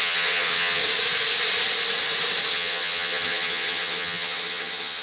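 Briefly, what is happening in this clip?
Wet masala paste poured into hot oil in a kadhai.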